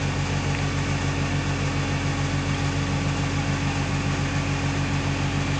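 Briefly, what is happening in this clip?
Steady mechanical hum with a constant low drone and a hiss above it, unchanging throughout, like a motor running.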